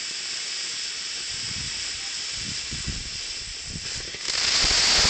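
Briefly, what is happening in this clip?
Fireworks: a steady hiss.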